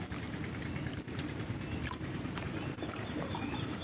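Outdoor riverside ambience: a steady hiss with a thin, steady high-pitched whine, a few faint chirps, and a short click right at the start.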